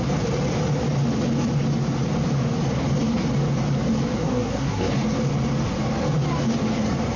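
Kobe Electric Railway electric train running, heard from inside the car: steady rumbling running noise with a steady low hum from the motors.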